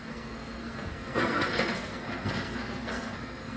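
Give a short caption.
Hidromek 140 tracked excavator working, its engine and hydraulics giving a steady hum, with repeated clattering and scraping as the bucket digs into broken paving stones and rubble and dumps them into a steel dump-truck bed.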